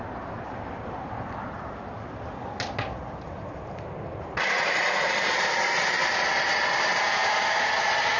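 Steam boiler's pop-off (safety) valve blowing off at about 85 psi: a loud, steady hiss of escaping steam that starts suddenly about halfway through. Before it there is only a low background rush with two sharp clicks about two and a half seconds in.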